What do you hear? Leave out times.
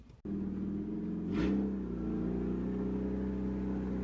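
A series of sharp clicks and knocks.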